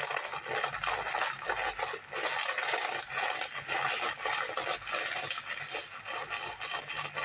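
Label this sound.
plastic packet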